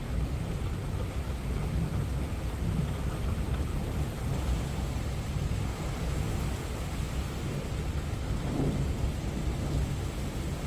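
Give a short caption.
Heavy rain pouring down steadily, with a continuous low rumble of thunder underneath and no sharp thunderclap.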